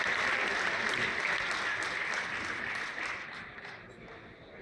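Audience applauding, the clapping thinning and dying away over the last two seconds.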